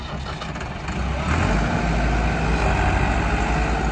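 Tractor's diesel engine running, then revved up about one and a half seconds in and held there before easing off near the end.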